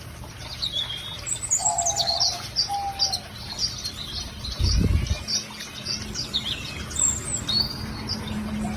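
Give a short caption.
Aviary finches and canaries chirping and calling over one another, with short high chirps, trills and a quick ticking series.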